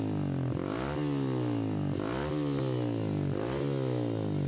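Yamaha MX King 150 single-cylinder four-stroke engine revved through an aftermarket muffler with a reworked baffle, in about three quick throttle blips; the pitch climbs sharply and drops back each time.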